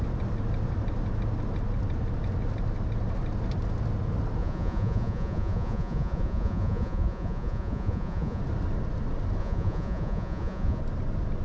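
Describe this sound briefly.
In-cabin sound of a 2013 Fiat Ducato 150 Multijet van cruising flat out on the autobahn at around 160 km/h: a steady low drone from its 2.3-litre four-cylinder turbodiesel under load, blended with wind and tyre noise.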